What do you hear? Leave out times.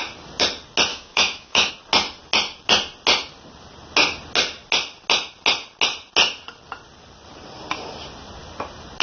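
Hammer striking a screwdriver set in a slot ground into a Bridgeport J-head's head-rotation worm gear.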